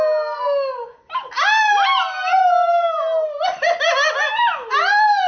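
A Pomsky puppy and a woman howling together: two long drawn-out howls that slide slowly down in pitch, then, from about three seconds in, shorter wavering howls that rise and fall.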